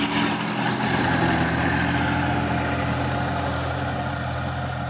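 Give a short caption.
Sonalika DI-50 RX tractor's diesel engine running steadily while pulling a rotary tiller through the soil.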